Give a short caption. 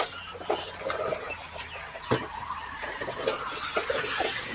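A few sharp plastic clicks and light handling noise as wiring connectors are unclipped inside a pickup-truck door, with faint bird calls in the background.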